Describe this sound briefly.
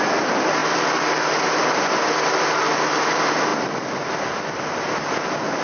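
Wind and rushing water from a boat running across the water.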